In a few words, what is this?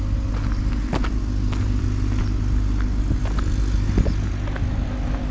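footsteps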